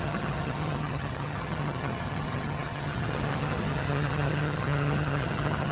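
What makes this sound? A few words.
truck engine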